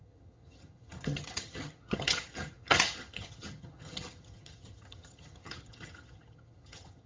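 Clear slime being squished and pressed by hand, giving a run of crackling pops and clicks that is loudest about three seconds in, then thins to a few faint clicks.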